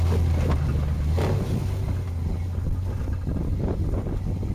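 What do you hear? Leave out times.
A 4x4's engine running and revving under load while the wheels try to find grip in deep snow.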